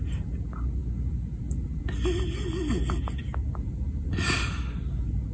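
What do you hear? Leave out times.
A person's breathy, wheezing laughter in four short bursts over a steady low rumble.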